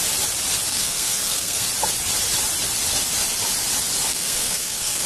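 Hot mustard oil and spices in a kadhai sizzling hard as wet mashed boiled amla is tipped in and stirred with a wooden spatula: a loud steady hiss that jumps up just after the start.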